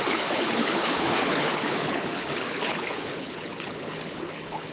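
Small waves washing and lapping against jetty rocks: a steady watery wash, a little louder in the first couple of seconds.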